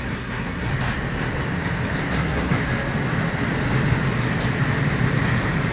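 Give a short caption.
Train approaching and passing close by.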